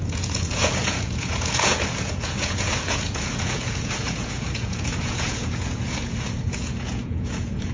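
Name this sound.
plastic bag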